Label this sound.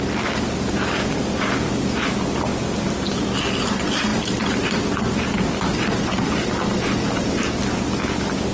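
chewing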